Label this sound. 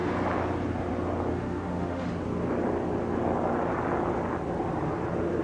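helicopter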